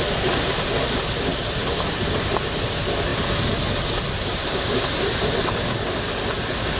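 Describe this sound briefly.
Steady running noise heard from inside a moving vehicle travelling at speed, continuous throughout.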